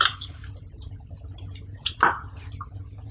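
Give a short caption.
Close-up handling noise from unpacking a cardboard box: a plastic sleeve and paper crinkling and rustling, with irregular sharp taps and clicks as items are moved and lifted out. A faint steady low hum sits underneath.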